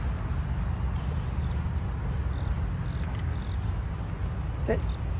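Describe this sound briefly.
Steady high-pitched chorus of insects buzzing without a break, over a low rumble.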